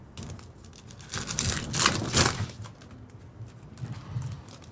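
Foil trading-card pack wrappers crinkling and tearing as packs are opened by hand, in a run of rustling bursts loudest about two seconds in, then fainter rustling near the end.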